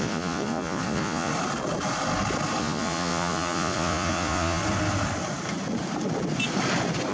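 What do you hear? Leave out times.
Heavy diesel engines running steadily.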